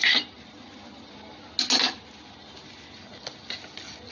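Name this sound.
knife and bowl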